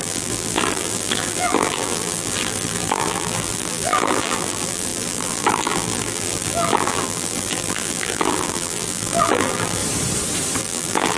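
Tennis rally: sharp racket-on-ball hits traded back and forth, about ten in all, roughly a second apart.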